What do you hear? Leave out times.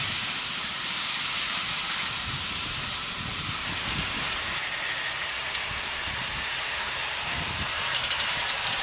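3-1/2 inch gauge CPR Hudson live steam model locomotive running.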